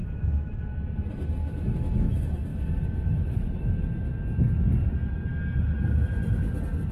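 Tram running along the line, heard from inside the passenger car: a steady low rumble of wheels on rail with a faint high whine over it.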